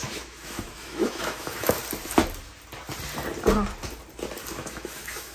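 Paper rustling and crinkling with light taps as a rolled diamond-painting canvas in its paper wrap is handled and turned over. A brief voice sound comes about three and a half seconds in.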